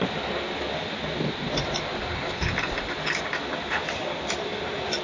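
A long metal spoon stirring ice cubes in a glass jar of coffee: irregular light clinks of spoon and ice against the glass, about seven or eight in all, over a steady low hum.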